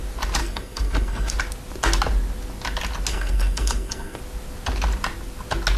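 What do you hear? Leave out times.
Typing on a computer keyboard: a run of irregular key clicks, over a faint steady low hum.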